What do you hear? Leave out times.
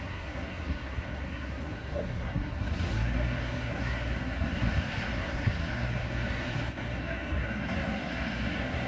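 Steady engine and machinery noise, typical of a crane and heavy vehicles at work on a construction site.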